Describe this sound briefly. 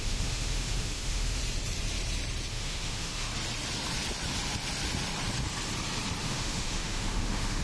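Car driving slowly through shallow floodwater: a steady hiss of water sprayed and churned by the tyres over a low rumble of the engine and road.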